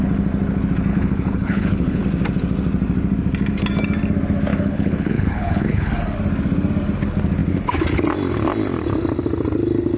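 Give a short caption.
Single-cylinder engine of a 180cc pit bike running steadily.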